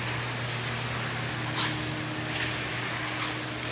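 Steady low hum of indoor room tone, with a few faint clicks about a second apart.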